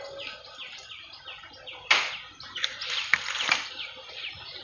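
A bird calling faintly in a steady series of short falling notes, about three a second. A sharp crackle comes about two seconds in, followed by a stretch of rustling.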